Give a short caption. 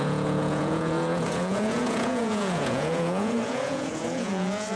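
Volkswagen drag car's engine revved up and down repeatedly on the starting line.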